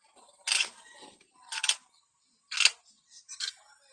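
Knife blade shaving a blue PVC pipe fitting, three sharp scraping strokes about a second apart, then a couple of fainter ones near the end.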